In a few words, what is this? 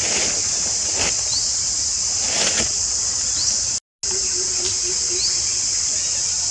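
insects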